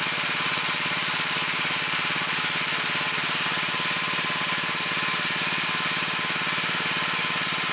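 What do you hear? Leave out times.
Weima WM 900 7-horsepower walk-behind tiller running steadily, its rotary tines working through hard, compacted soil.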